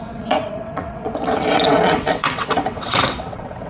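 Handling noise of small hard objects: a click, a short clattering rattle of many small clicks, then one sharp click, the loudest, about three seconds in.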